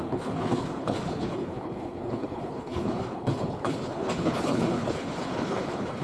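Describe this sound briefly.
Freight train of Koki 107 container flat wagons rolling steadily past close by, wheels clacking over the rail joints in a continuous run of sharp clicks.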